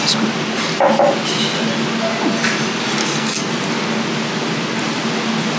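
Table ambience: a steady background hum with a few faint, short clinks of tableware about a third and about halfway through.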